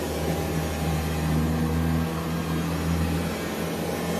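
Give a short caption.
Early-1970s Hoover U4007 upright vacuum cleaner running steadily as it is pushed back and forth over carpet. Its motor is powered by a battery backup unplugged from the wall, and it keeps running on battery power. It makes a steady low hum with a rushing hiss, rising and falling slightly in level as it moves.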